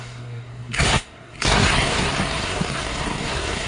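Power impact wrench run on a motorcycle's clutch centre nut: one short burst about a second in, then a longer run of about two and a half seconds that stops suddenly near the end.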